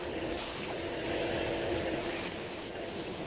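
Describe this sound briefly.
Pneumatic die grinder with a small abrasive disc running and grinding steel flat bar, a steady whine over a constant hiss.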